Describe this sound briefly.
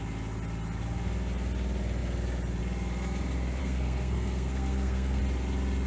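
Vehicle engine running steadily, heard from inside the cab while driving along a rough off-road track.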